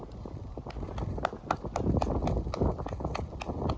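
Hoofbeats of a horse trotting on sand arena footing, an even beat of about four strikes a second, louder in the middle as the horse turns close by, over a low rumble.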